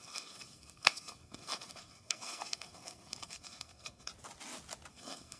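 Hands handling a metal-bracelet wristwatch on its foam watch pillow and pushing it into the foam insert of a hard watch case: scratchy rustling and scraping with small clicks, and one sharp click about half a second in.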